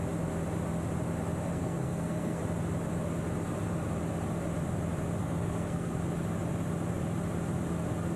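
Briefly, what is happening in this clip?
Light single-engine aircraft's engine and propeller running steadily in cruise, heard inside the cockpit as an even low hum over airflow hiss.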